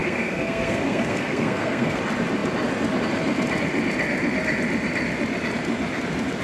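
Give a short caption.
Three-rail O-gauge model trains running on metal track.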